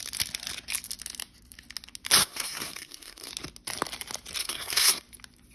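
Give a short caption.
Foil trading-card pack wrapper being torn open and crinkled by hand, in irregular crackly bursts.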